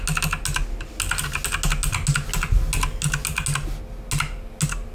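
Typing on a computer keyboard: quick runs of key clicks with short breaks, and a brief pause about four seconds in.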